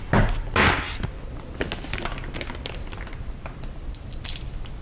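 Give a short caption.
Clear plastic blister packaging and a thin plastic bag crinkling and crackling as they are handled, with a few sharp plastic snaps scattered through.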